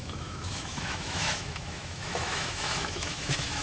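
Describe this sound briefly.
A car heard from inside its cabin while driving slowly, a steady low engine and road hum, with scattered clicks and light scraping noises.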